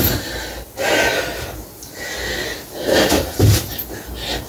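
Heavy breathing and gasping from a man mid-way through a burpee workout, with thuds of his feet and body on a carpeted floor. The loudest is a heavy thump about three and a half seconds in as he drops down to the floor.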